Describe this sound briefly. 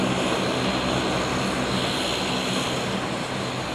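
Bombardier DHC-8-402 Q400's two Pratt & Whitney Canada PW150A turboprops running at taxi power: a steady propeller drone with a high, even turbine whine.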